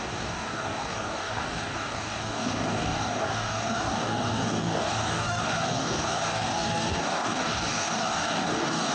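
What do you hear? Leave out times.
John Deere 9460R tractor's 15-litre six-cylinder diesel engine running steadily as the tractor drives slowly across gravel.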